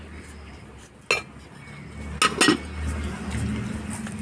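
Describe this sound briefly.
Metal ladle clinking and knocking against a metal cooking pot and dishes as cooked rice is served out.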